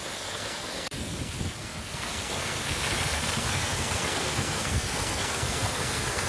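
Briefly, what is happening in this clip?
Waterfall and cascade with falling water rushing and splashing into a plunge pool: a loud, steady rush. The loudness and tone change abruptly a few times.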